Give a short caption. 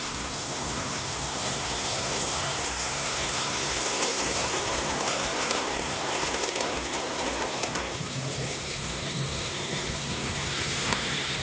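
OO-gauge model train running on the layout's track: a steady rushing of the small electric motor and wheels on the rails that swells and eases off, with a couple of light clicks.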